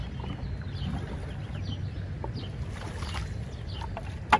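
Plastic bucket dipped into lake water and filled, with water splashing and sloshing, and a sharp knock near the end. Small birds chirp repeatedly in the background.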